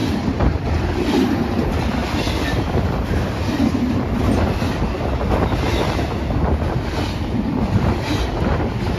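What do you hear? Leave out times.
Double-stack intermodal freight cars rolling past at speed: steel wheels clacking over rail joints in repeating groups over a heavy rumble.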